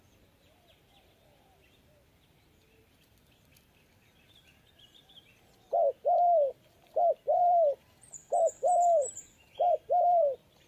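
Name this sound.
dove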